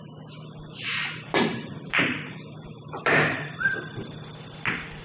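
A pool shot: the cue tip striking the cue ball, then sharp clicks of billiard balls hitting each other and the cushions, four clicks in all, the loudest a little past halfway.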